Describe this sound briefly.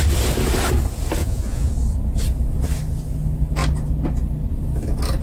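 Steady low rumble of a Scania R580's V8 diesel idling, heard inside the cab.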